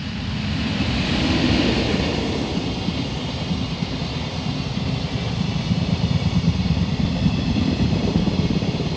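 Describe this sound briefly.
An ED79 electric locomotive and its long train of blue sleeper coaches passing close by, the wheels rumbling on the rails.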